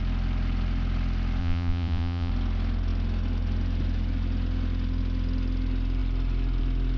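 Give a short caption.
Case SR130 skid steer's 49 hp diesel engine idling steadily.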